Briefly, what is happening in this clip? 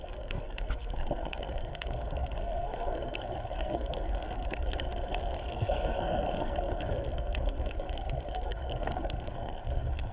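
Muffled underwater water noise heard through an action camera's waterproof housing: a steady rush with a low rumble and many small scattered clicks.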